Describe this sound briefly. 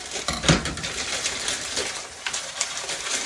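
Plastic instant-ramen wrapper crinkling as it is opened and handled, with the dry noodle block crunching.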